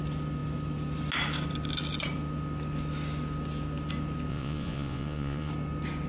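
A spoon stirring spiced yogurt in a ceramic bowl, knocking against the bowl in a few sharp clinks. The loudest clink comes about a second in, with several lighter ones after. A steady low hum runs underneath.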